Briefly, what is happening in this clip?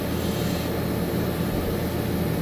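A steady low mechanical hum, as of an appliance motor or fan running, with no breaks or changes.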